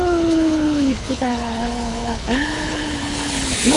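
A woman's voice holding four long sung notes in a slow tune, each about a second, with a short upward slide into each note.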